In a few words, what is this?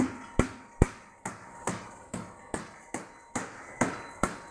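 filter tank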